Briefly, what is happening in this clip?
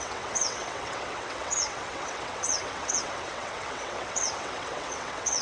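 River rapids rushing steadily.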